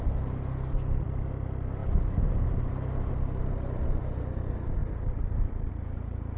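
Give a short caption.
Street traffic.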